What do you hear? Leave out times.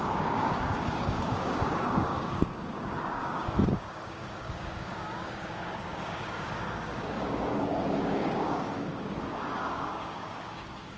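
John Deere 7930 tractor's six-cylinder diesel engine working under load as it pulls a subsoiler through the field. The sound swells and eases.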